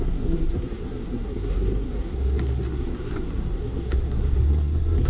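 Car engine and road rumble heard from inside the cabin as the taxi drives off on a snowy road. It is a steady low drone that grows louder about two seconds in, with a few faint clicks.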